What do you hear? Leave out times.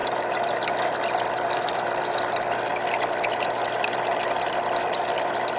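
Steady hum and water-flow noise of an aquarium's pumps running as they circulate the tank water.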